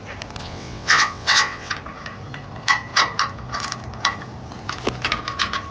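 Sharp, irregular metallic clicks and clinks from a small steel rivet nut (nutsert) and a hand nutsert tool being worked into a hole in a steel rack upright, each click ringing briefly.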